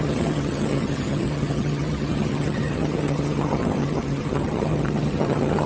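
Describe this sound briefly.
Steady wind rumble buffeting the microphone on the move, mixed with the engine and tyre noise of motorbikes and scooters riding through street traffic.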